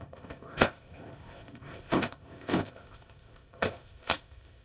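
A cardboard box and its packing being handled and opened: a handful of short sharp knocks and crinkles, the loudest just under a second in.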